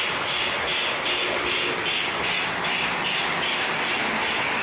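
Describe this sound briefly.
O scale model trains running on three-rail track.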